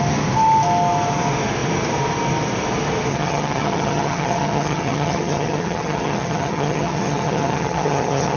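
MTR M-Train door chime, a two-note chime played twice as the doors open at a station, over the steady running hum of the stopped train.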